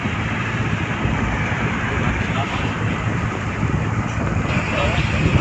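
Steady road noise of a car travelling at motorway speed, heard from inside the car: a low tyre rumble with wind rushing past.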